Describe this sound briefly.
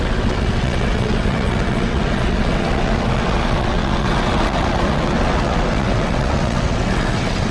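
Heavy truck on the move.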